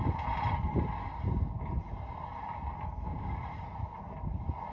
La Blanqueada Coronel Segui, Provincia de Buenos Aires, Argentina - Windmill, wind and birds
On a farm, on a very remote area of the Argentine Pampas. The windmill was turning though not working properly, that is why there is no sound of water coming out.
I thought it might be of some interest
6 July 2021